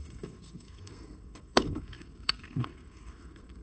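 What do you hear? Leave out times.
Scattered metallic clinks and knocks as the metal starter cup and flywheel parts of a Chaika ML-20B outboard motor are handled and lifted off.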